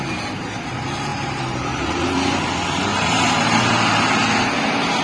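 Heavy diesel dump truck driving past close by, its engine running and tyres rolling on the road, growing louder to a peak about three seconds in.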